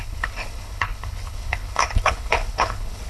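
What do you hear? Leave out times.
Irregular small clicks and taps as the Shurflo 12 V pump motor's housing and parts are turned and fitted together by hand.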